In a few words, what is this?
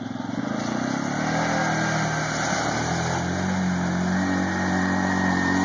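ATV engine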